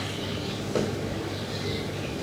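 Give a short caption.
Small birds chirping and twittering on and off over a steady low hum.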